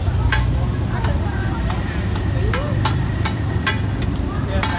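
Metal spatula clinking and scraping against a large flat griddle as egg-and-mussel omelettes fry, with sharp irregular clinks roughly every half second over a steady sizzle. Voices chatter faintly in the background.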